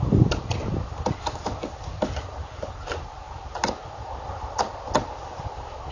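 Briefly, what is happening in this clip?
Phillips screwdriver tightening screws into a plastic mount clamp on a trolling motor shaft: a run of small, irregular clicks and ticks as the screws are snugged down.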